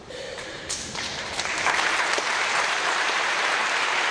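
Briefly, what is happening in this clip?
Audience applauding.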